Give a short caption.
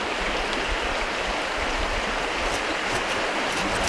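A small hand saw cutting through a green grand fir pole about an inch and a half thick, in quick, steady back-and-forth strokes.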